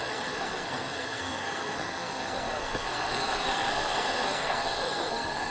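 Steady background hiss with a faint, high-pitched whine running through it; no distinct knocks or voices stand out.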